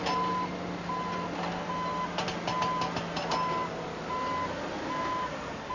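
Backup alarm on heavy quarry equipment beeping steadily, one short beep a little under every second. A heavy diesel machine hums low underneath. Two brief runs of rattling clicks come near the start and about two and a half seconds in.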